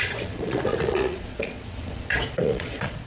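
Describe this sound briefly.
Cooking pot and lids being handled.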